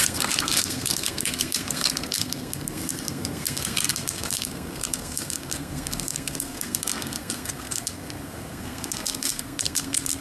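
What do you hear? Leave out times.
A sheet of origami paper being folded and creased by hand: crinkling with many short, sharp crackles as the folds are pressed. A faint low hum lies under it.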